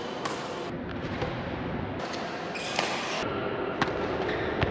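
Badminton rackets hitting a shuttlecock during a rally: sharp single hits about three seconds in, at four seconds (an overhead smash) and again shortly before the end, over the steady background noise of a sports hall.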